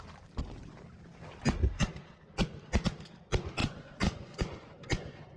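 A rapid volley of shotgun fire from several guns: about a dozen sharp reports in quick succession, some in close pairs and triplets, as hunters shoot at geese coming in over the decoys.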